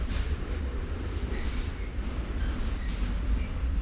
Escher Str., Nippes, Köln - near train underpass, between the tracks, night ambience
Köln Nippes, small road between the tracks, night ambience /w crickets, trains
(Sony PCM D50, Primo EM172)